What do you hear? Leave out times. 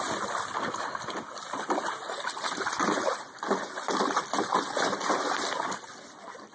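Labrador retriever pawing and stepping in a shallow plastic kiddie pool, the water splashing and sloshing in irregular bursts with quieter lulls between them.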